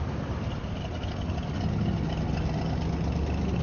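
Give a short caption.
Engines of a slow line of cars and pickups passing close by, among them classic muscle cars and hot rods with loud modified engines running deep and low.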